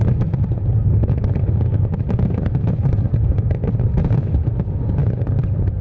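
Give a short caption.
Aerial firework shells bursting in a continuous, rapid barrage.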